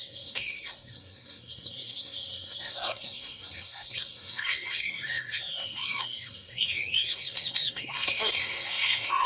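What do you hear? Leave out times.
Indian ringneck (rose-ringed) parakeets chirping and chattering: quick rising and falling chirps and short squawks that come in busy bunches with brief pauses between them.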